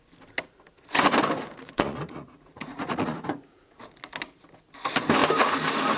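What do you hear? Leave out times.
Cordless drill driving a hole saw through the van's sheet-steel body panel to cut the opening for a snorkel air intake.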